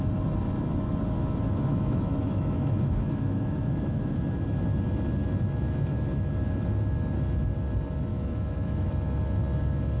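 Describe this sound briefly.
Boeing 737-600's CFM56-7B turbofan engines at takeoff power, heard inside the passenger cabin: a loud, steady deep rumble with several steady whining tones above it, as the jet rolls down the runway and climbs out.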